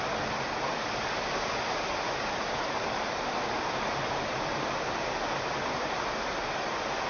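Heavy rain falling steadily on a wet asphalt street and grass: an even hiss.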